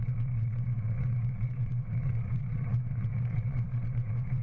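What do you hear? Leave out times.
Steady low hum and rumble of a bike rolling along a road, heard from a camera mounted on its back end.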